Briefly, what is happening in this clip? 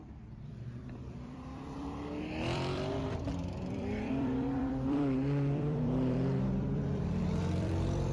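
Several cars accelerating hard as they leave a car meet. Their engines rise in pitch again and again as they shift up through the gears.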